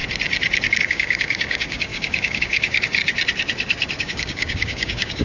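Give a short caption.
Hand drill fire-making: a wooden spindle spun back and forth between the palms, grinding into a wooden fireboard with a fast, scratchy rubbing.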